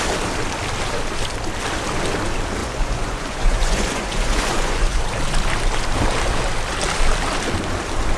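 Sea washing against the shore with wind rumbling on the microphone: a steady, rough noise that swells and eases.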